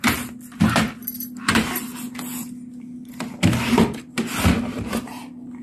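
A baby banging and slapping at a computer keyboard and wooden desktop, making irregular knocks, clatters and rattles. The loudest hits come about three and a half seconds in, over a steady low hum.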